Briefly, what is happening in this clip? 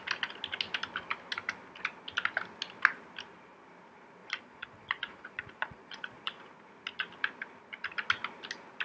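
Typing on a computer keyboard.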